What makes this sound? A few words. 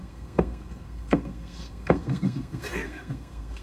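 knock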